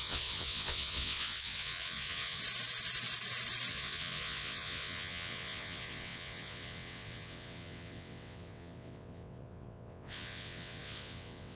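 Hand-spun 3D-printed PLA ball bearings with BB balls, freely spinning with a steady hissing whir. The bearing is given a fresh spin about one and a half seconds in and coasts down slowly over several seconds, a sign of very low friction. It is spun again near the end.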